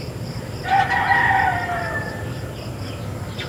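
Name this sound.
rooster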